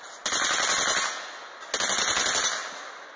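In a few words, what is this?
submachine gun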